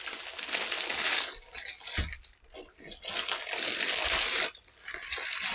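Clear plastic bag crinkling as hands pull it off a padded nylon lens case, in three spells of rustling with a soft thump between the first two.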